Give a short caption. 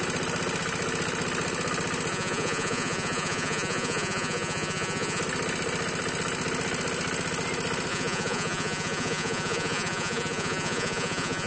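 Small engine-driven water pump running steadily, pumping water out of the pond to drain it.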